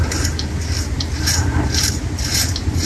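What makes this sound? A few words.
safety razor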